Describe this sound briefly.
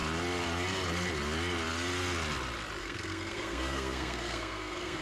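Japanese enduro motorcycle's engine heard from the rider's seat, revving up and down again and again as the throttle is worked through turns.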